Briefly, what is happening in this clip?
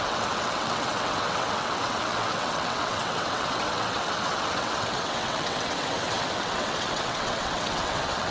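Heavy rain pouring onto a flooded concrete alley, drops splashing on a sheet of running water as a steady hiss.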